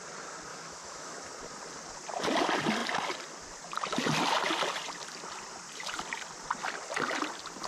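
Shallow river running steadily, then several splashes in the shallows as a hooked rainbow trout thrashes while it is brought to the net, busiest near the end.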